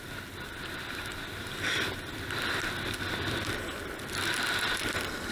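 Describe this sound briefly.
Mountain bike descending fast on a loose dirt trail: a continuous rush of tyres rolling over dirt and gravel, with scattered clicks and rattles from the bike.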